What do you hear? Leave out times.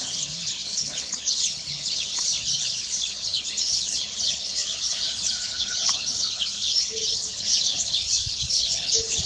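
Dense, steady high-pitched chirping of many small birds.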